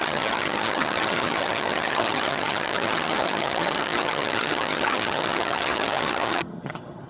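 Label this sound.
stream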